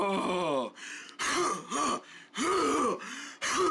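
A person's voice making wordless vocal sounds: one drawn-out sound sliding down in pitch over about the first second, then four short rising-and-falling syllables.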